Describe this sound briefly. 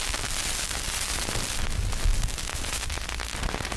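Crackling static.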